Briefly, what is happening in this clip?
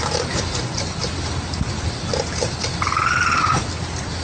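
Raccoon calls.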